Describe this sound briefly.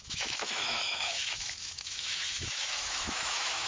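Dry branches and leaves rustling and crackling as brush is pulled and cleared, with a few dull knocks.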